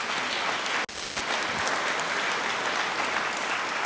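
Audience applauding steadily. The sound drops out for a moment twice, about half a second in and near the end.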